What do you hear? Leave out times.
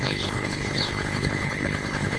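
Blue tit shifting about in the grass and moss lining of its nest box, faint rustles and scratches, over a steady low electrical hum.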